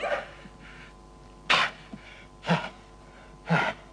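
Four short, sharp bursts of a person's voice, about a second apart, over a steady low hum.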